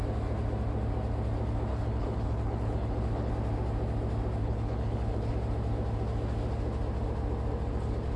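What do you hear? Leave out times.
An engine running steadily with a deep hum.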